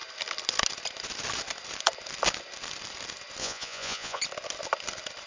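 Cardboard box and paper wrapping handled and pulled apart by hand, crinkling and tearing in a string of faint short crackles and rustles.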